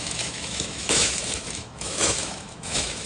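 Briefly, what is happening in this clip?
Clear plastic wrapping crinkling and cardboard box flaps rustling as a tote bag is unpacked by hand, in irregular bursts with a few sharper crackles.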